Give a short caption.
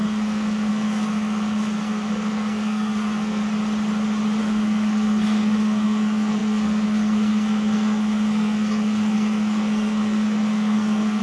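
MIG welder running with a steady hum while welding a bolt onto a wood chipper drum, the arc crackling.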